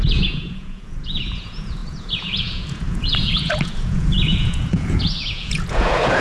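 A bird repeats a short, high call about eight times, roughly once every two-thirds of a second, with a few sharp clicks among them. About five and a half seconds in, this gives way abruptly to a steady hiss of outdoor noise.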